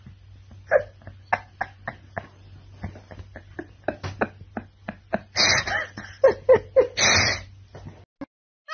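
Soft snickering laughter with scattered clicks and two sharp breathy bursts near the middle. After a short break, a long high-pitched squeaky cry holds almost level to the end.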